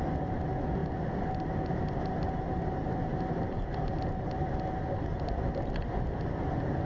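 Steady road and engine noise heard from inside a vehicle driving at highway speed, with a thin steady whine running through it.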